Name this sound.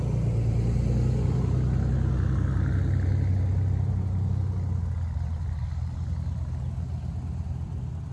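pickup trucks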